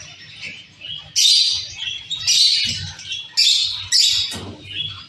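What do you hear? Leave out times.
A colony of zebra finches calling.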